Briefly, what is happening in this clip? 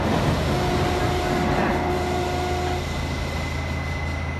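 Onboard an R68A subway car as it runs out of the tunnel and slows into a station: a steady low rumble of the running train.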